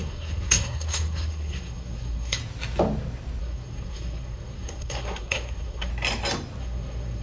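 Steel and friction clutch plates being fitted into the forward clutch drum of a Nissan RE0F09B/JF010E CVT: faint scattered clinks and scraping as the plates slide down the drum splines, over a low steady hum.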